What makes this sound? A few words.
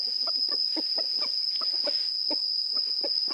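rooster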